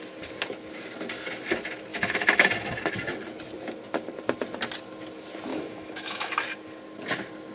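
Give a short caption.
Wet water putty being worked and pressed into holes around plastic drain pipes.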